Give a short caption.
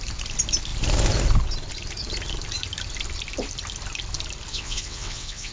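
Goldfinches bathing in a shallow pool of water: many small splashes and flutters, with short high chirps scattered through.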